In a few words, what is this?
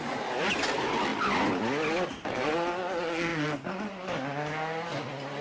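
car engine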